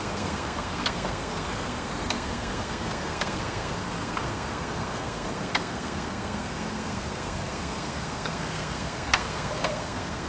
Jincheng Park, Tucheng Dist., New Taipei City - Bamboo forest
Bamboo forest, Traffic Sound
Zoom H4n +Rode NT4
19 December, 12:28